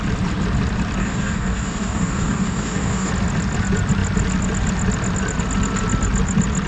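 An engine idling steadily with a low hum, and a faint, fast high-pitched pulsing over it.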